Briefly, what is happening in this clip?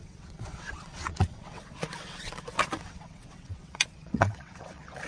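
Scattered knocks and clunks on a small fishing boat as a freshly landed barramundi is handled between unhooking and measuring, over a steady low hum.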